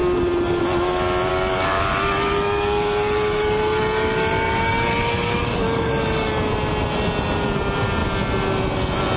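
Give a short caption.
Yamaha YZF-R6 inline-four engine running at high revs, heard from on board at racing speed, its pitch rising and falling with the throttle.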